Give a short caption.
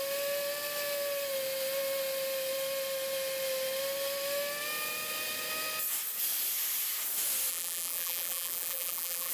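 Portable reaming machine cutting in an aircraft wing attach fitting: a loud hiss with a steady, slightly wavering whine.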